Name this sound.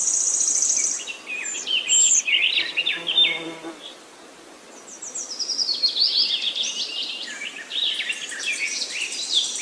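birds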